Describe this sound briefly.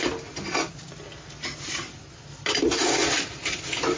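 Sugar being scooped and poured by the cupful into a stainless steel stockpot.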